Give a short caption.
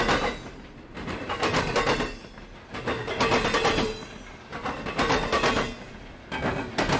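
Double-stack intermodal freight train rolling past.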